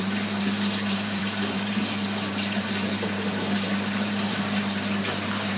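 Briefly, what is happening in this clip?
Aquarium filter running: a steady rush of circulating water over a constant low electrical hum from its pump.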